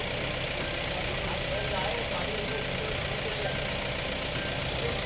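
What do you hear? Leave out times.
A vehicle engine idling steadily, with people's voices in the background.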